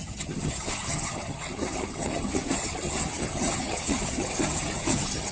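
Water splashing and churning in repeated irregular surges as a long-handled digging tool is worked back and forth in shallow water.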